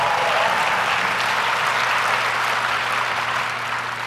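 Audience applauding a line in a speech, the clapping fading away toward the end.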